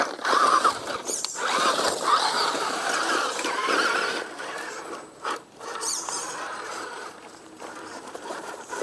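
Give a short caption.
Small electric RC rock crawler's motor and gear drivetrain whining in stop-start bursts as it works up a rock line, with sharp clicks and knocks of tyres and chassis against stone.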